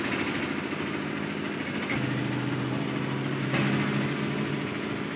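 An engine running steadily at idle, with a low, even drone. A few light knocks sound over it.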